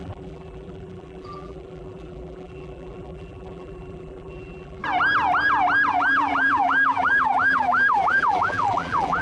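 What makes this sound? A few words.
siren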